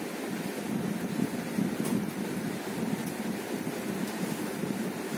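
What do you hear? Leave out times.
Steady rushing background noise with no speech, a little uneven in level, with a couple of faint brief clicks.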